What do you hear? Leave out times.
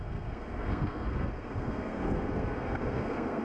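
Wind buffeting the microphone over a continuous rumble of riding an e-bike.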